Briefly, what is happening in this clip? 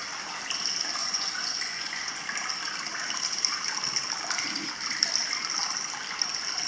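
Hot-spring water trickling and flowing steadily in a wooden bath.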